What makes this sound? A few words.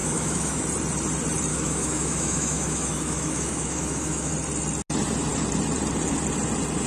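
combine harvester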